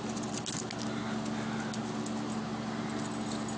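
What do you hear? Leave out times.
A few light metallic clicks and rattles of a wire pet cage.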